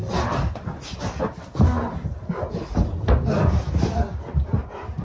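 Several Rottweilers play-wrestling with a man on a carpeted floor: scuffling and dog noises mixed with the man's grunts, with a few thumps, the loudest about one and a half seconds in.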